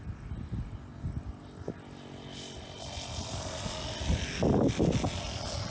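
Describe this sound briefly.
Sportster 60 RC model airplane flying in low with its propeller buzzing.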